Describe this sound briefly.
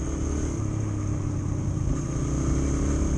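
A dirt bike's engine heard from on board as it rides along. Its revs climb and drop again several times as the rider shifts gears.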